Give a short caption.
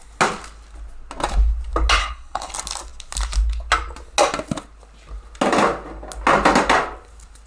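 Trading cards and their packaging handled on a table mat: a series of sharp clicks and taps as cards are squared up and set down.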